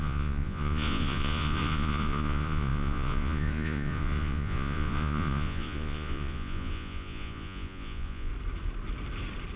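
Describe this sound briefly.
Wind buffeting the microphone of a camera moving fast down a groomed ski slope, with the hiss and scrape of sliding over packed snow.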